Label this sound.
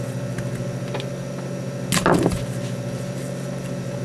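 magnet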